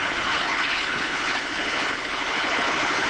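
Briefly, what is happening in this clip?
Fire engine's engine running steadily.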